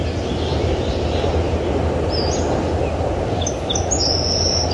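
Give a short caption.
Outdoor ambience.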